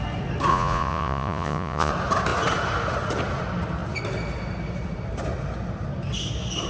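Scattered sharp pops of pickleball paddles striking the ball, with a few brief high squeaks of court shoes, over a steady background hum.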